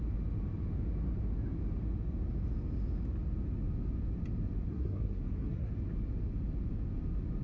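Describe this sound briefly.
Steady engine and airflow noise inside the cabin of an Airbus A320neo airliner during descent: a deep, even rumble with faint steady higher tones over it.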